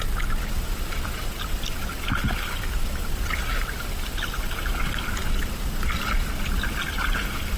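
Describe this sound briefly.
Kayak paddling: water splashing and dripping off the paddle blades in irregular patches with each stroke, over a steady low rumble.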